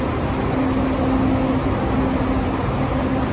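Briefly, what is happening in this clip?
Steady hum and hiss of an underground metro platform.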